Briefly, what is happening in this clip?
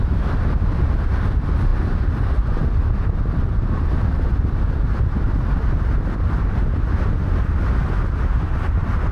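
Steady road and wind noise of a car driving.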